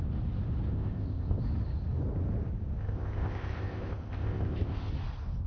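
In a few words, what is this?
skiing wind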